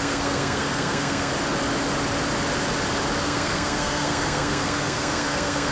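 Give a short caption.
P-51 model plane's motor and propeller running at a steady pitch, heard from a camera mounted just behind the spinning propeller, with heavy wind rush.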